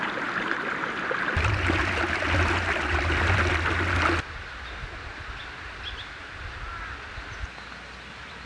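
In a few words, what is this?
stream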